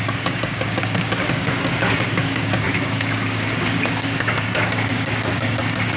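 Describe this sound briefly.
A small engine running steadily at one pitch, with rapid ticking that comes and goes over the hum.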